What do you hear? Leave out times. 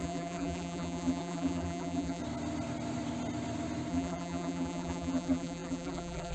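Zetor ZTS 16245 tractor's diesel engine running steadily under load while driving a Huki 265 tractor-mounted snow blower throwing snow, heard from inside the cab.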